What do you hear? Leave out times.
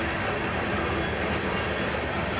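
A train rolling past on the track: a steady, loud noise of wheels on rail.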